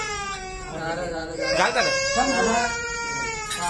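Toddler crying in long wails that slowly fall in pitch, with a short rising gasp between the two wails about two seconds in. He is crying just after a foreign body has been taken out of his nose.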